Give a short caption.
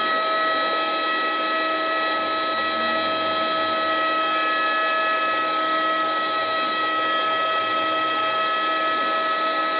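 A steady droning hum made of several unchanging tones over a faint hiss, holding at one level throughout.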